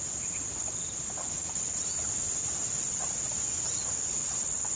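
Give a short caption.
A steady, high-pitched insect chorus drones on, with faint scattered ticks and a few short chirps over it.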